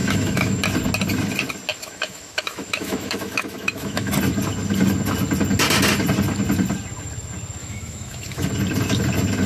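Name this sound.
wok stirring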